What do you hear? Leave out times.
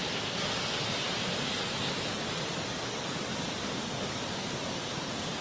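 Mountain stream rushing over boulders in white-water rapids: a steady, loud rush of water.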